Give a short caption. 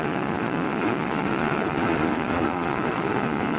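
A loud, steady background din with no clear source.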